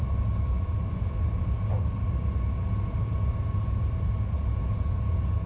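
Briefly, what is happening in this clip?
Inside the cab of a class 187 (Bombardier TRAXX AC3) electric locomotive on the move: a steady low running rumble.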